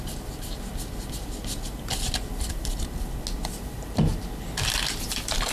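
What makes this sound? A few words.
card pack wrapper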